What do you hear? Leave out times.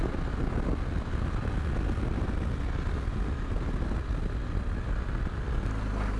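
BMW R 1250 GS boxer-twin engine running under way, its revs dropping and climbing several times with the throttle, over a steady rush of wind and dirt-road noise.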